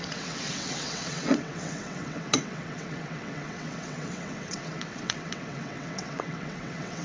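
Spoon knocking against a glass bowl: two sharp clinks about a second apart, then a few fainter ticks, over a steady low hum.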